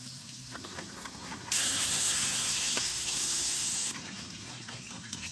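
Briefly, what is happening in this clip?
Root beer poured over brown sugar in a steel pot, quiet under a low steady hum.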